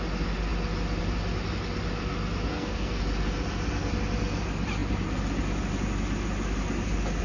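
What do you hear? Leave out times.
Engine drone of a sportfishing boat running at speed, steady and loud, mixed with the rush of water from the hull and wake.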